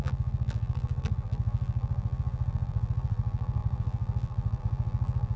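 A small engine running at a steady idle, its exhaust pulsing evenly and fast, with a few light clicks over it.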